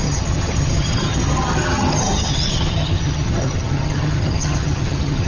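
Forest ambience: an insect trilling high up in rapid, evenly spaced pulses, which stops about two and a half seconds in, over a steady low rumble.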